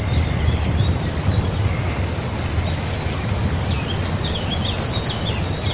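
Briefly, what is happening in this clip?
Outdoor ambience: birds chirping over a steady low rumble.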